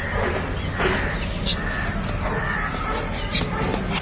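Birds calling, with quick high falling chirps in the last second or so. Near the end there is a sharp click as the plastic cap is twisted off a bottle of powder.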